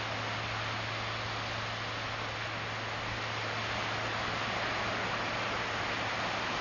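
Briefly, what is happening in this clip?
Steady rushing noise of ocean surf and wind, with a constant low hum underneath.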